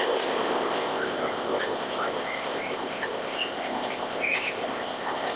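A steady, high-pitched chorus of insects buzzing at several fixed pitches. A few sharp clicks and one brief small chirp stand out, the chirp near the end.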